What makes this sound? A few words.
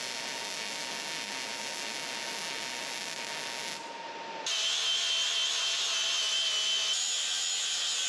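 welder and grinder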